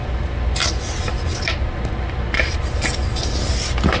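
Paper pages of a large picture book being handled: a few faint taps and rustles, then a brief louder rustle near the end as a page is turned.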